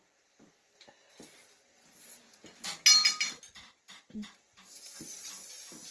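Steel tape measure being pulled out along a steel rectangular tube on a concrete floor: scattered clicks and knocks, a loud metallic clatter with a brief ringing about halfway, then a steady hiss for about two seconds.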